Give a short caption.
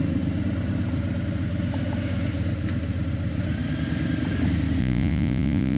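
Harley-Davidson Breakout 117's Milwaukee-Eight 117 V-twin running loud through Vance & Hines Eliminator 300 slip-on mufflers while riding, its revs rising and falling several times.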